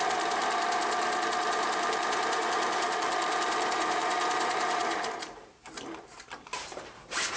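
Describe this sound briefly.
Black vintage domestic sewing machine running steadily, stitching heavy black fabric.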